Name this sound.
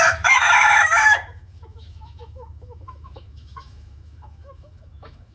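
rooster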